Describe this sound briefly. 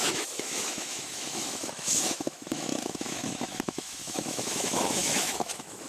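Snowboard sliding and scraping over the snow down a run, a continuous rushing noise broken by many crackling clicks and knocks from the handheld camera being jostled, with wind on its microphone.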